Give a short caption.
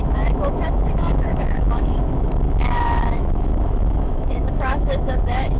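Car cabin noise while driving: a loud, steady low rumble of engine and road. A thin steady whine sits above it, and a person's voice can be heard talking under the rumble.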